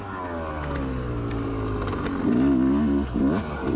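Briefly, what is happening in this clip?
Yamaha YZ250 two-stroke dirt bike engine, heard from on the bike. It revs up and drops back again and again as the rider works the throttle through the gears.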